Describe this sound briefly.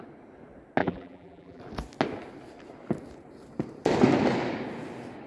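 Fireworks and firecrackers going off.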